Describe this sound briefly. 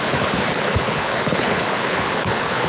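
Mountain creek rushing steadily over rocks, a constant watery hiss.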